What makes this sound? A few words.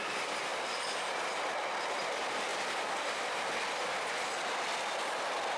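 freight train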